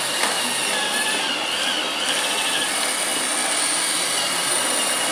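iRobot Roomba 565 robot vacuum running steadily, its motor and brushes giving a steady whirring noise with a faint whine. A sharp knock comes just after the start, then a lighter one half a second later.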